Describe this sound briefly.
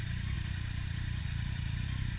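Triumph Daytona 675's three-cylinder engine, fitted with an Arrow exhaust, running at low revs in stop-and-go traffic.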